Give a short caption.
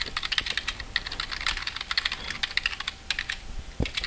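Typing on a computer keyboard: faint, quick key clicks, with short pauses between bursts of keystrokes.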